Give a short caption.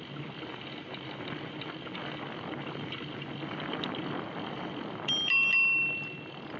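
A bicycle being ridden along a paved path, with a steady hum of riding noise.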